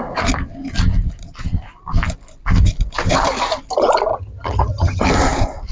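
Footsteps crunching on a gravel path, irregular short steps with some handling noise.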